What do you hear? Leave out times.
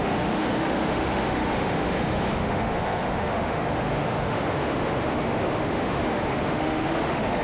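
Racing kart engine running hard at race speed, its pitch slowly rising and falling with the throttle through the corners. It is heard from a helmet-mounted camera, loud throughout, with wind rushing over the microphone.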